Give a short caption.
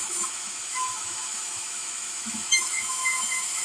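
Sawmill band saw running with a steady hum while logs are fed through it and sawn into slabs.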